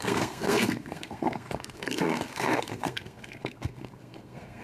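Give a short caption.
Taped cardboard shipping box being handled and torn open by hand: irregular scraping, crinkling and tearing of cardboard and tape.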